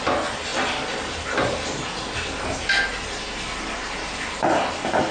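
Clicks and knocks of handling on an industrial stand fan as its metal blade is fitted onto the motor hub and the fan is set running, over a steady airy hiss. The loudest knock comes near the end, followed by a smaller one.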